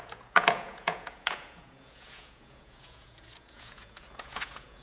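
A few short, sharp knocks or clicks, about four in the first second and a half, with fainter ones near the end.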